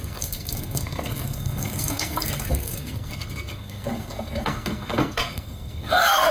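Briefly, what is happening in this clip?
Water running from a kitchen tap into a sink as dishes are washed, with light clicks and clinks of dishes.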